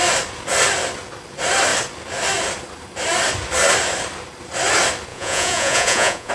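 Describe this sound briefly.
Hands, clothing and the treatment table's cover rubbing and rustling in short, irregular strokes as a patient's hip is worked by hand, the leg held flexed and pressed and pulled along its length.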